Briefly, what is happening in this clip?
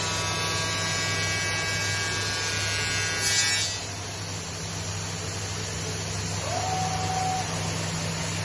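Masterwood Project 416L CNC machining center running with a steady low hum.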